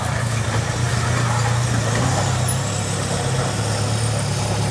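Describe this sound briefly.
Four-wheel-drive engines working at low speed up a rocky off-road climb.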